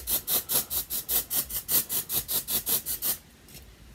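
Fingers scrubbing dry shampoo into short hair in quick, even rubbing strokes, about four or five a second, stopping shortly before the end.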